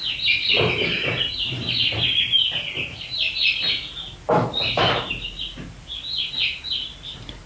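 Young chickens peeping in rapid high chirps, nearly continuous, with a few louder bumps of handling, the loudest about four and a half seconds in.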